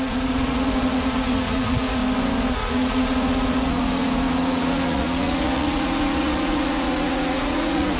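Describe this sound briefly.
Multirotor drone's electric motors and propellers whining, picked up by the camera on board. Several pitches sit on top of one another and drift up and down as the drone manoeuvres, over a low rumble.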